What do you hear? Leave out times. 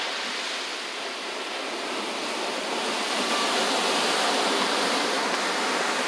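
Pacific surf breaking and washing up a sandy cove against rocks.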